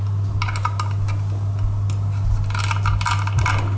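Small bit screwdriver turning screws out of an opened hard disk drive's metal chassis: light, irregular clicking and ticking of the bit in the screw heads, in two bursts, about half a second in and near the end. A steady low hum runs underneath.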